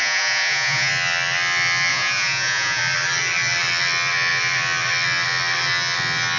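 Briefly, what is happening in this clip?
Handheld electric hair clipper buzzing steadily while it is run over the side of the head.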